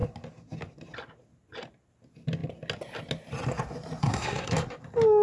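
Small plastic clicks and rustles of Lego pieces being handled and fitted together, with a short pause in the middle. Near the end a child's voice starts a long, falling hum, louder than the clicking.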